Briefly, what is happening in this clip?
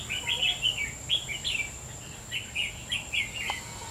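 Red-whiskered bulbuls singing: short, quick chirpy phrases one after another.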